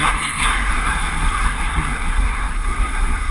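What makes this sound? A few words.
wind noise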